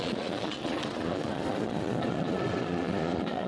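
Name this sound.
steam train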